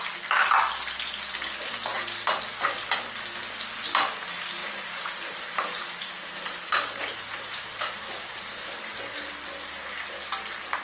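Sliced onion, garlic and green chillies sizzling in hot oil in an aluminium kadhai on a high gas flame, with a steady hiss. A perforated steel spatula scrapes and clicks against the pan at irregular moments as it stirs, the sharpest knock right at the start.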